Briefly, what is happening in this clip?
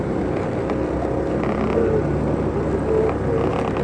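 Steady road and wheel noise from riding along a paved street, with short squeaky chirps now and then.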